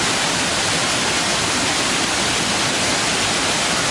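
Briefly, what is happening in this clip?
Steady rushing of water tumbling over a rocky cascade, an even hiss with no breaks.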